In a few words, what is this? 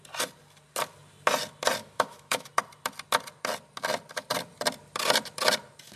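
frost scraping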